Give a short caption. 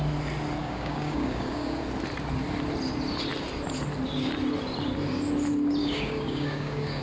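Birds chirping briefly over low, steady held tones.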